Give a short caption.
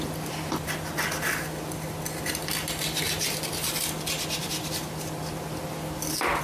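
Chef's knife chopping vegetables on a wooden cutting board.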